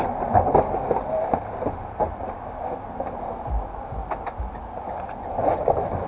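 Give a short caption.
Cardboard guitar boxes being shoved, slid and stacked inside a metal cargo van: a run of irregular knocks, bumps and scrapes.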